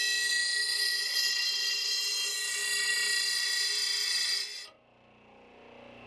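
Oregon bench blade grinder's abrasive wheel grinding a steel lawn mower blade to sharpen it: a loud, steady, high-pitched screech with ringing tones, cutting off abruptly about four and a half seconds in as the blade comes off the wheel.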